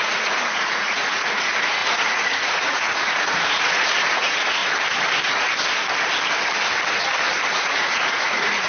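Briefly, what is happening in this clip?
Audience applauding in a long, steady, unbroken round of clapping.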